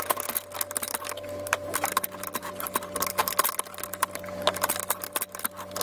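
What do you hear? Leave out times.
Ratcheting hand pipe threader cutting threads on black iron pipe, played sped up: a dense run of small, irregular metal clicks from the ratchet and die, over a faint steady hum.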